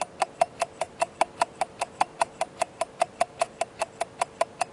Old Pocketwatch Loop
Seamlessly loopable recording using a contactmicrophone on an old pocketwatch.
Ran it through a DBX 586 Vacuum Tube Preamp
chronometer, chronometre, clock, loop, loopable, pocketwatch, tick, ticking, time, watch